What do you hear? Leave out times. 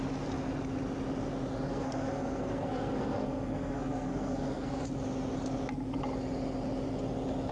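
Steady hum of a parked police patrol car idling, picked up by the in-car dashcam.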